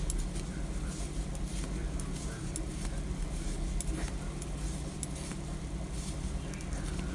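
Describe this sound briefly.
Knitting needles clicking lightly and irregularly as a row of purl stitches is worked, over a steady low hum.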